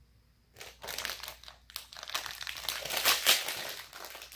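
Thin plastic toy wrapper crinkling and rustling as a small blind-box package is opened, starting after a brief silence and loudest about three and a half seconds in.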